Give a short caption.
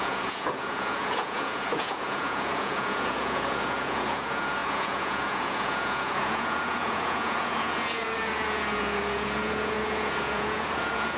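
Heavy diesel road-resurfacing machinery, an asphalt distributor truck and a chip spreader fed by a dump truck, running loudly and steadily.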